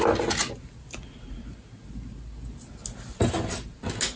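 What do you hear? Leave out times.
Plastic cable ties and small tools being handled and sorted in a toolbox: scattered clicks and light clatters in several short clusters.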